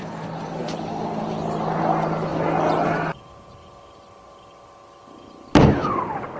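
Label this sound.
explosion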